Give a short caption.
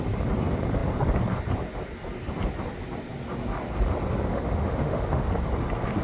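Boeing 737 airliner's jet engines running at low taxi power, a continuous rumble that rises and falls a little, heard from across the airfield.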